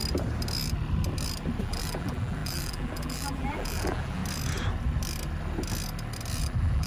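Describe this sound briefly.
Fishing reel being cranked steadily as a hooked salmon is reeled in.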